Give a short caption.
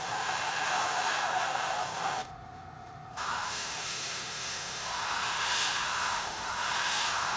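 Airbrush spraying thinned paint.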